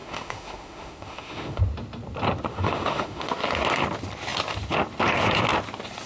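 Paper pages of a spiral notebook rustling and crinkling as they are handled and turned, with the rustling busiest in the second half and a single low bump about two seconds in.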